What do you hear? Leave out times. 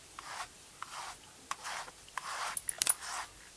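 Brush strokes through a cat's fur.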